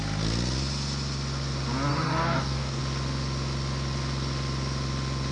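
Tractor engine running steadily, its pitch stepping up slightly about half a second in. A cow moos once about two seconds in.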